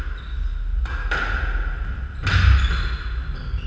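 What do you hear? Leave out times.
Squash ball smacking off rackets and the court walls in a rally, about half a dozen sharp echoing strikes.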